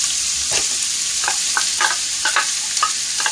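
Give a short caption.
Diced onions and peppers frying in olive oil in a non-stick wok.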